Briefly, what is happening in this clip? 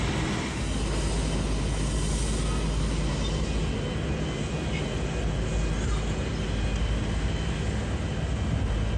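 Steady low rumble of airport apron ambience: distant jet aircraft engines and ground traffic.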